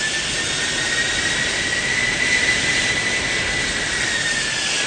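Stratolaunch carrier aircraft's wing-mounted turbofan engines, taken from Boeing 747s, running with a whine over a rushing noise. The whine climbs in pitch for the first couple of seconds as the engines spool up, then eases slightly.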